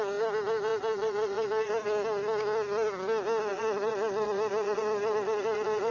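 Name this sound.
housefly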